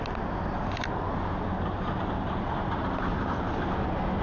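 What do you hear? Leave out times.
Steady road traffic noise from passing cars.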